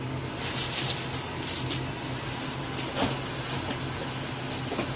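Plastic blister-card toy packaging rustling and clicking as it is handled and shifted, a few light crinkles and taps over a steady low hum.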